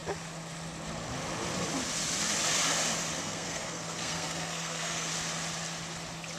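Watercraft engine running at a steady pitch on the water, with a rushing hiss that swells about two and a half seconds in as the jet ski sweeps past close by, throwing spray.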